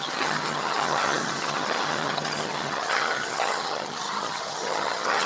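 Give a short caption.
Sea water splashing and churning as a herd of walruses swims together, over a steady wash of waves and wind.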